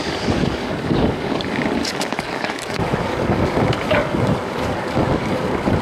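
Wind rushing over the microphone of a camera riding on a moving bicycle, a steady noise with a few light clicks and ticks about halfway through.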